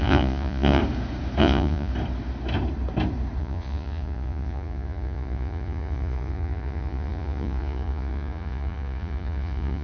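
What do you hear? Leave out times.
Heavy diesel construction machinery running with a deep, steady engine rumble.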